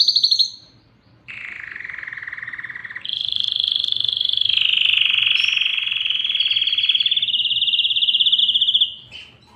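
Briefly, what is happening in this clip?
Domestic canary singing: long, fast trills of rapidly repeated high notes, broken by two short pauses.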